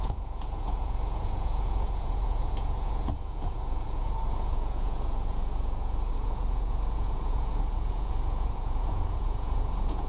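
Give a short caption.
Cab noise of a Caio Apache Vip 2 city bus under way in heavy rain: the engine runs steadily under a constant hiss of rain and wet tyres, with the bus body rattling and creaking.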